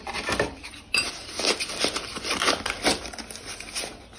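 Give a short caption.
Handling of a Klein Tools nylon backpack tool bag: fabric rustling with irregular clinks and knocks of metal hand tools as they go in and out of its pockets.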